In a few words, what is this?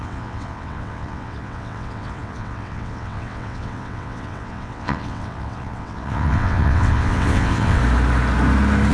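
outboard motor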